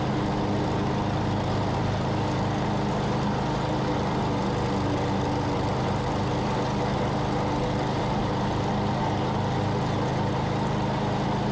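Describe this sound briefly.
Lawn mower engine running loud and steady, its pitch unchanging.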